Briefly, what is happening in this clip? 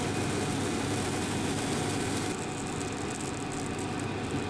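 Pancake batter sizzling in a hot frying pan: a steady sizzle over a low rush.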